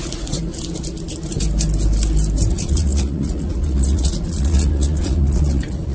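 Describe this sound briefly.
Silver full-metal rooster-chain fidget toy clicking and rattling as it is worked in the hand, with a clear plastic bag crinkling as it is handled over its metal tin case.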